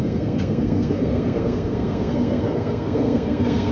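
Passenger train running along the line, heard from aboard a carriage: a steady low rumble of wheels on rails and carriage noise.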